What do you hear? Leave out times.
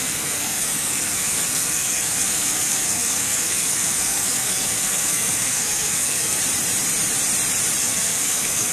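Steady rush of heavy water pouring down a concrete dam spillway and churning into the pool at its foot.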